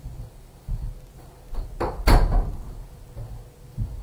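A room door being shut: a loud thud as it closes, a little over two seconds in, with a couple of softer knocks before it.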